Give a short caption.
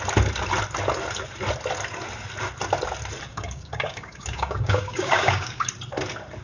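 Water splashing and sloshing in irregular strokes as hands rinse a batch of cassava leaves in a plastic basin of water.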